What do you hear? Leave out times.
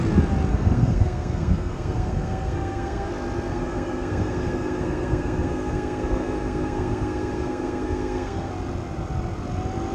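Kymco Agility City 50cc four-stroke scooter engine running at riding speed, heard from the rider's seat over a low rumble.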